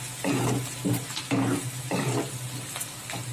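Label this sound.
frying food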